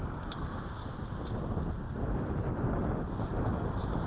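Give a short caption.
Steady, loud wind buffeting on the microphone, mixed with street traffic noise from passing and idling cars, while the camera keeps moving along the sidewalk.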